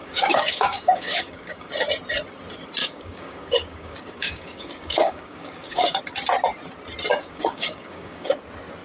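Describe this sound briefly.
Irregular small clinks, taps and scrapes of a broken terracotta shard being set against a clay pot and pressed into potting soil, with busier clusters of scraping now and then.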